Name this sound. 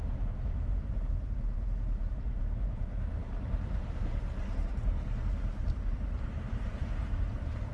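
vehicle engine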